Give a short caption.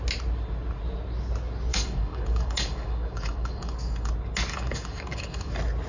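Small clicks, taps and rustles of a 120 film roll and its spool being fitted into a Pentax 67's film chamber, scattered irregularly, with a few sharper clicks of plastic or metal parts. A low steady hum lies underneath.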